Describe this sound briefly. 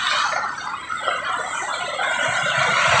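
Car tyres hissing and spraying through water on a flooded, rain-wet road as vehicles pass.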